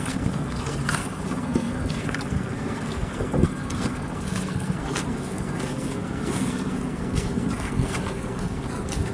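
Suzuki outboard motor running steadily as the small boat moves over the sea, with wind on the microphone. A single thump stands out about three and a half seconds in.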